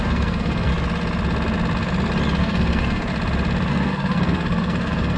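Small boat outboard motor idling steadily, a constant low hum.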